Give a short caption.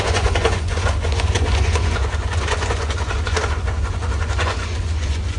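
Two-band badger shaving brush swirling lather over stubble, a soft wet scratching.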